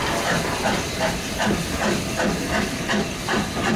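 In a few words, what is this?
steam locomotive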